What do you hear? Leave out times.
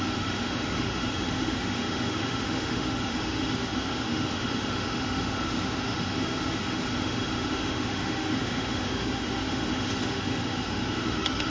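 Steady machinery drone of a bakery workroom's equipment, with a few constant whining tones over a low rumble and no change throughout.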